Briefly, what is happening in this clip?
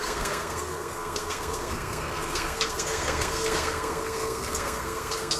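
Water running in a small tiled bathroom.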